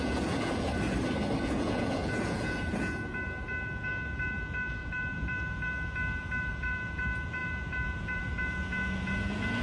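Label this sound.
freight train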